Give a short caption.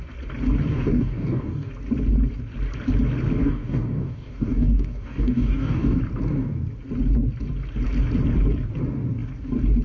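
A single sculling shell moving through the water.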